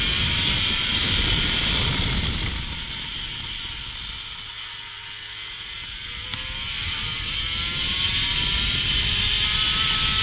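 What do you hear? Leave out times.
Racing kart engine heard from onboard at speed, its pitch climbing steadily as it accelerates and falling away as it slows for the bends, several times over. Wind rushes over the microphone throughout.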